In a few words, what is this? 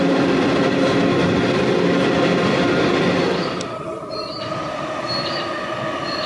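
freight train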